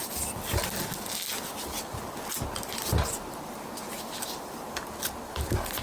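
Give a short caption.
Spatula folding and pulling thick, sticky cooked glutinous rice flour dough mixed with black sesame seeds in a glass bowl: irregular wet tearing and squelching as the dough stretches and lets go, with a few sharp clicks.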